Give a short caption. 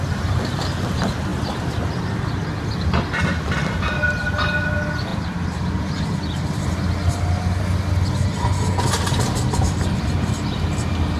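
CAF Urbos 3 streetcar approaching and rolling past close by, a low steady rumble that grows louder as it nears.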